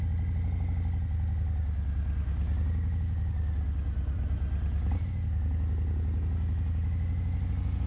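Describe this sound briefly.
Harley-Davidson Breakout 117's Milwaukee-Eight 117 V-twin running through Vance & Hines Eliminator 300 slip-on mufflers, a loud, deep exhaust note at cruising revs.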